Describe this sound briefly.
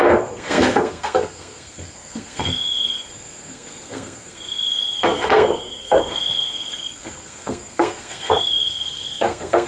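Irregular knocks of a hand tool striking wood, some single and some in quick clusters. Under them run an insect's steady, very high drone and several short high notes.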